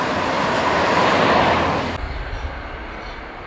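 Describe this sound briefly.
Vehicle noise: a low rumble.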